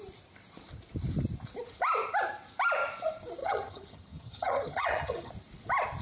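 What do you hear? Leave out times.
Kelpie barking in excited play: many short, high yelps that fall in pitch, in quick clusters.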